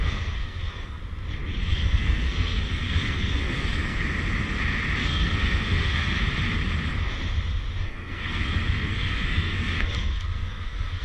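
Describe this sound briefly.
Airflow rushing over an action camera's microphone in paraglider flight.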